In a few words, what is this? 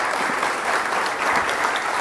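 applause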